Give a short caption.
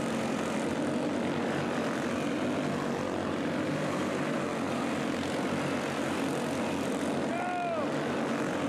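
A pack of quarter midget race cars with 160 cc single-cylinder engines running together at racing speed, making a steady, dense buzz that stays loud throughout.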